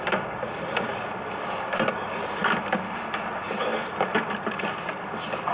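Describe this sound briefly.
An engine idling steadily, with irregular sharp clicks and knocks over it.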